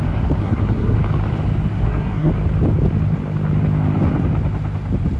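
Firefighting helicopter flying close by, its rotor and engine a loud, steady drone.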